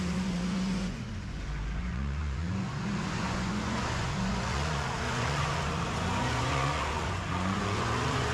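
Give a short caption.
Off-road 4x4 engines revving up and down as they drive through mud, the pitch rising and falling again and again.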